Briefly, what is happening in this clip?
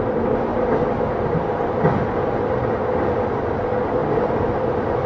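Running sound inside the motor car of a JR East E131-600 series electric train travelling at a steady speed. A steady rolling noise carries an even hum, with occasional clicks of the wheels passing over rail joints.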